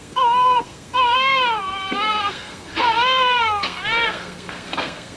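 Newborn baby crying: a run of about five short wails, each rising and then falling in pitch, with brief gaps between them.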